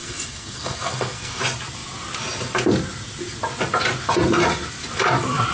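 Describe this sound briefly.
Irregular clicks, knocks and scraping as a pickup's fuel tank, its hoses and heat shield are pushed and adjusted into place by hand.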